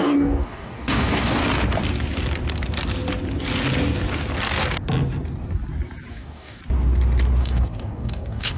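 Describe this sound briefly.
Hands working with adhesive hook-and-loop strips and a wooden board: rubbing, scraping and peeling noises, with cloth wiping over the board. The sounds change abruptly several times.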